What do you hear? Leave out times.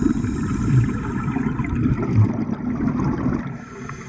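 Scuba diver breathing underwater through a regulator: a short hiss on each inhale.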